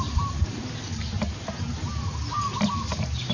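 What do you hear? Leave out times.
Chickens clucking in three short bouts of quick repeated notes.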